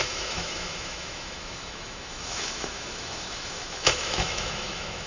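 Dry dead leaf falling and landing: a light swish that ends in a sharp, crisp tick just under half a second in, then a second swish and sharp tick about four seconds later, over a faint papery hiss.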